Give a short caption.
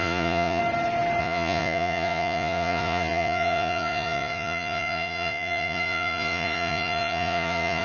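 QMB723GH wood planing machine running, its cutter head spinning with a steady high whine over a background of machine and hall noise.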